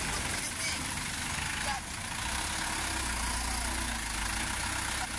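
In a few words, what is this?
truck engine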